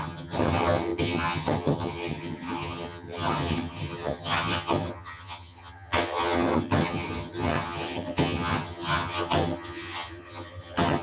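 Steel ladle stirring thick kadhi in a steel pot, with repeated clinks and scrapes of metal against the pot's side and a few sharper knocks, about five and a half and ten and a half seconds in.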